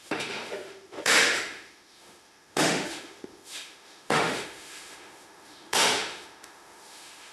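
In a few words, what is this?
clay striking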